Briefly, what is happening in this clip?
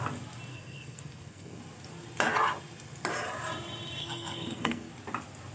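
Potato wedges sizzling in hot mustard oil in a nonstick pan, with a plastic spatula scraping and knocking against the pan again and again as the wedges are turned and lifted out. A steady low hum runs underneath.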